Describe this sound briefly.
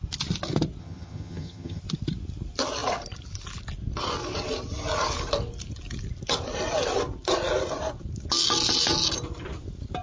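Metal utensils clinking and scraping against cooking pots as food is stirred and handled, in irregular knocks and clicks.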